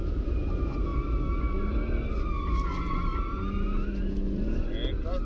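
BMW car driven hard through a corner, heard from inside the cabin: steady engine and road rumble with tyres squealing in long, wavering tones.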